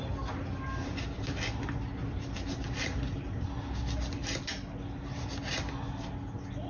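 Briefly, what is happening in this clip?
Small kitchen knife slicing a tomato on a plastic cutting board: soft cuts with scattered light taps of the blade on the board, over a low steady hum.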